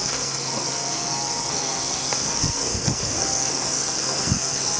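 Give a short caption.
A steady insect drone.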